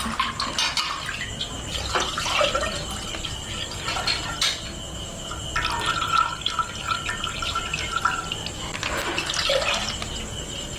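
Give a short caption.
Milk poured from a plastic packet into an aluminium pot, with the rustle of the packet and small clinks of kitchen handling.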